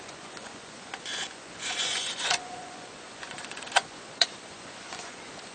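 Kiev 6C medium-format SLR being worked by hand: a rasping, ratcheting wind of its mechanism, then two sharp clacks about half a second apart as the focal-plane shutter fires.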